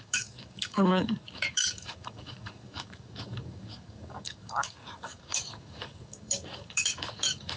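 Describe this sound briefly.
Metal spoon clinking and scraping against a glass dish while salad is scooped up.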